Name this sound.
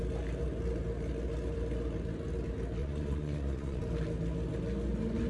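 motorcycle engine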